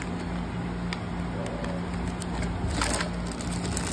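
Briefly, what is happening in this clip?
Clear plastic packaging crinkling and rustling as hands pull pens out of a plastic bag.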